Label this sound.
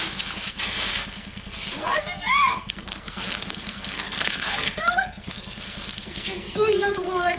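wrapping paper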